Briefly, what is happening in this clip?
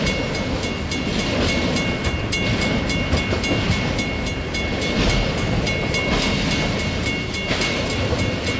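Autorack and double-stack container freight cars rolling past: a steady rumble of steel wheels on rail, with quick, regular clicking as the wheels cross rail joints.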